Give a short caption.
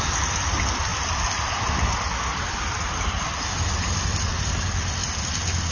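Steady low rumble of road traffic.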